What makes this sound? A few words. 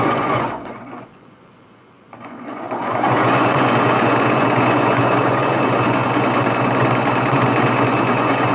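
sewing machine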